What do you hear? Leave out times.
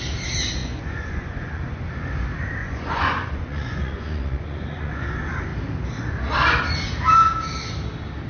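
Birds calling, short harsh calls repeated many times at irregular intervals.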